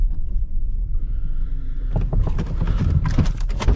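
Ford SUV's cabin: low engine and tyre rumble as it rolls to a stop, then from about two seconds in a run of short clicks and rattles as the vehicle is parked and the controls and keys are handled.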